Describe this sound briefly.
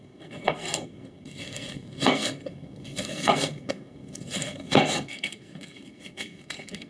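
Kitchen knife cutting raw potato and carrot on a cutting board.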